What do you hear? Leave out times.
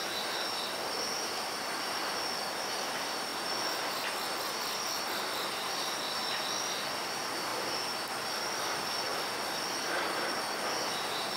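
Crickets and other night insects chirping: a steady high trill with rows of quick pulsed chirps over it.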